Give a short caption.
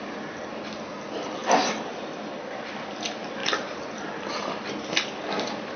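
Soft, wet eating sounds from a man eating rice and hilsa fish curry by hand. Irregular short smacks and clicks of chewing and lips, with the occasional light scrape of fingers mixing rice on a steel plate.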